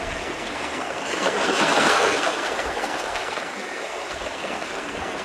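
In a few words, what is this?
waves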